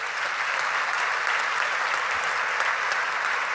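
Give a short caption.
A large auditorium audience applauding.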